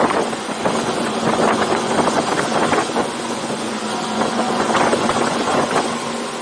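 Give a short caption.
Go-kart engine running at a fairly steady pitch, heard from on board the kart.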